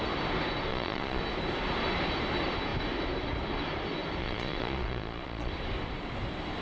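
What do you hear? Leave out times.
Jet roar of an Airbus A330-300's two GE CF6-80E1 turbofans at take-off thrust as the airliner rolls down the runway, lifts off and climbs away. It is a loud, steady roar with a faint high whine running through it.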